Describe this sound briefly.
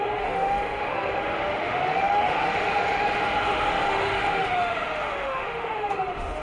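Grizzly metal lathe jogged at its top speed of 2,000 RPM.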